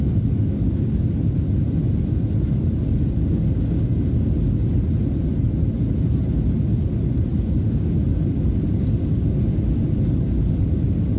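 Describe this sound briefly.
Steady low rumble inside the cabin of a Boeing 737-800, the sound of its CFM56 jet engines while it is on the ground.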